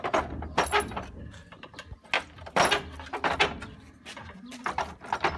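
Irregular metallic scrapes and clinks as a thin steel strip is worked against a disc mower's rusty cutter bar, with a run of quick strokes near the end.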